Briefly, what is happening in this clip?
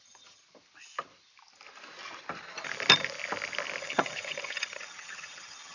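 A few sharp glass clinks.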